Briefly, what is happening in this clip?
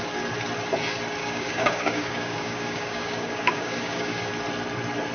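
Diced onion and carrot sizzling steadily in a little olive oil in a nonstick frying pan as they are stirred with a wooden spatula, with a few light knocks of the spatula against the pan.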